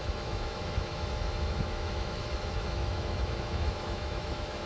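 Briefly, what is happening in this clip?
Diesel engine of heavy equipment, a boom-equipped wheel loader, running steadily while it holds a suspended load, a constant hum over a low rumble.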